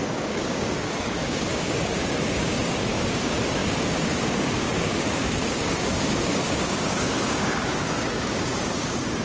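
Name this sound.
ocean surf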